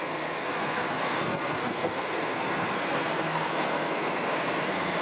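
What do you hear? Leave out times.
Passenger coaches of the Guangzhou–Kowloon Through Train running past at speed: a steady, loud rolling noise of steel wheels on rail.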